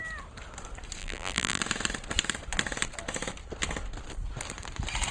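Airsoft rifles firing rapid full-auto bursts: fast trains of sharp clicking pops from several guns, coming in repeated volleys.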